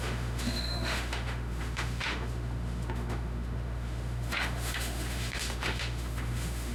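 A steady low electrical hum, with a few short clicks and rustles of paper being picked up and handled on a desk, grouped about two seconds in and again from about four and a half to six seconds in.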